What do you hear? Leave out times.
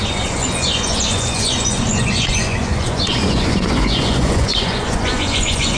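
Outdoor ambience of small birds chirping in short, scattered calls.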